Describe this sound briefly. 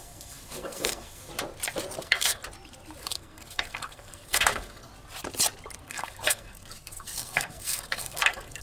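Water running and splashing steadily into a steel basin as chicken legs are washed by hand.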